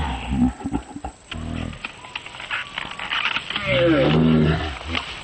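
A few heavy thuds on the ground, then a short groan and a long, loud yell from a man.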